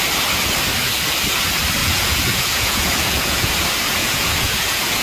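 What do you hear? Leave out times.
Acquafraggia waterfall: water plunging down a rock face and splashing onto the rocks below, a steady rush.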